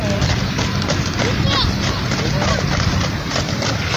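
Players at training: distant voices calling out over many quick knocks and footfalls, with a steady low rumble underneath.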